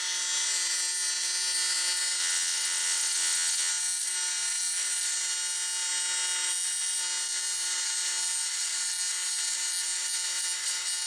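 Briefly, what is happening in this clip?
TIG welding arc on an aluminium cylinder head, burning steadily with a constant buzz over a high hiss as cracks in a combustion chamber are welded up.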